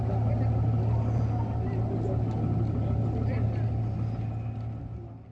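Outboard motor of a small open boat running steadily, with people's voices faintly under it; the sound fades out near the end and stops.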